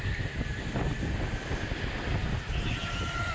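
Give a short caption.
A go-kart driving on an indoor track: a motor whine that rises and falls in pitch with speed over a constant low rumble.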